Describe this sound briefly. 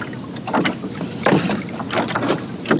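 Small waves lapping and slapping against the hull of a sailing canoe moving across a lake, in many irregular splashes and knocks over a steady watery hiss.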